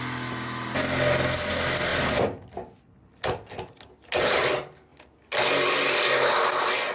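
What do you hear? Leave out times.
Cordless drill boring holes through a sheet-steel car body panel.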